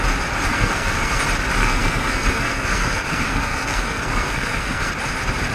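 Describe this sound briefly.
Motorcycle cruising at speed on a dual carriageway.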